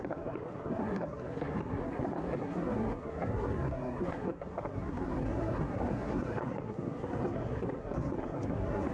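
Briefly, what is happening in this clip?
Aerial fireworks display: a dense, unbroken barrage of many bangs and crackling bursts that run together into a continuous rumble.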